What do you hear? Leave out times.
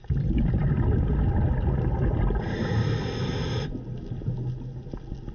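Scuba diver breathing through a regulator underwater.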